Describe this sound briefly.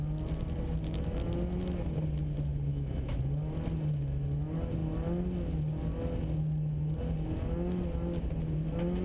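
Volkswagen Golf GTI rally car's engine heard from inside the cabin, its revs rising and falling again and again under hard driving.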